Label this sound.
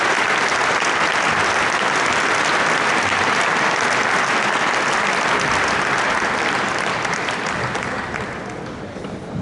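applause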